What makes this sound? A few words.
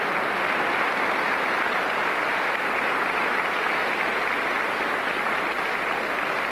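applause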